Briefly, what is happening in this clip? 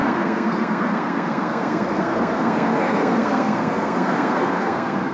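Open-air city ambience: a steady rushing noise of distant traffic and wind.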